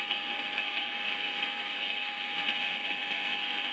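Steady hiss with a constant faint tone underneath, the open-channel background of a mission-control communications loop between callouts.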